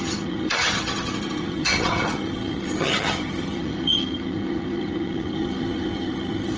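A spatula and glass mixing bowl knocking against a skillet as beaten eggs are scraped into the pan: one sharp knock about half a second in, then softer clatters around one and a half and two and a half seconds in. A steady electrical hum runs underneath.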